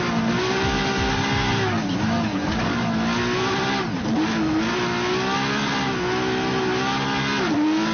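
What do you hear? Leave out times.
The MC2 rally car's 450 hp RenaultSport V6, a Formula Renault 3.5 engine, revving hard again and again. The pitch climbs through each gear and drops sharply at each paddle shift or lift, with tyre and gravel noise underneath.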